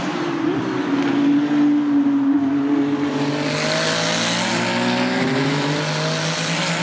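Ferrari race car engine coming through a chicane: its note falls as it slows into the corner, it passes closest about halfway through, then the pitch climbs as it accelerates away. A steady lower engine drone runs underneath.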